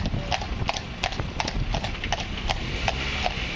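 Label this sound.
horse hooves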